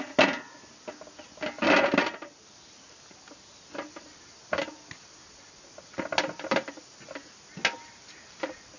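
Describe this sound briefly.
Whole cauliflower heads with their leaves sliding off a metal tray into a large metal pot.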